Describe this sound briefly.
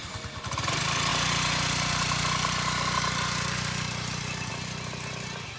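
Yamaha motorcycle engine being started.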